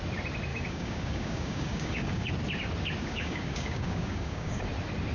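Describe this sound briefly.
Small birds chirping over a steady low rush of surf and wind.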